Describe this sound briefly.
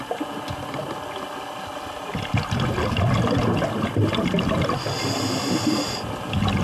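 Underwater recording of a scuba diver's breathing.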